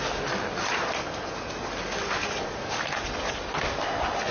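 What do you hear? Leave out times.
Scattered rustles and light knocks of paper being handled at a desk, in a few short separate bursts over a faint room hiss.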